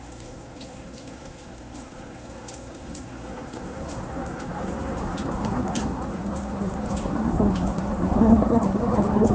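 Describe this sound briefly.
Steady rain falling on pavement with many small drips, and a long roll of thunder.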